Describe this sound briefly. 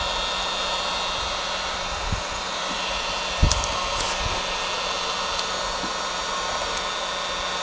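Electric heat gun blowing steadily with a low motor hum, warming the adhesive backing of a rubber door seal strip.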